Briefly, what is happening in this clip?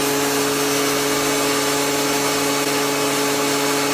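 DeWalt DW735 thickness planer running with a steady hum that holds one pitch throughout.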